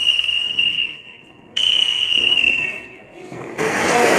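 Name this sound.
firework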